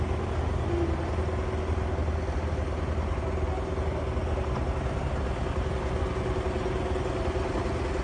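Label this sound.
street traffic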